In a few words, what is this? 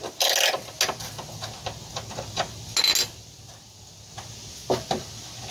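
ratchet wrench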